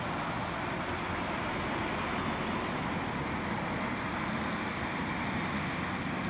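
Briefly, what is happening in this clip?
Lännen 8600C backhoe loader's diesel engine running steadily under load while the backhoe arm digs soil.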